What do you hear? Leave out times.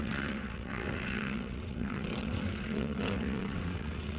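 Twin-cylinder quad (ATV) engine of over 550 cc running under load, its revs rising and falling again and again.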